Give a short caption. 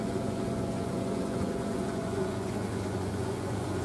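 A boat's outboard motor running steadily at speed, with water and spray rushing past the hull.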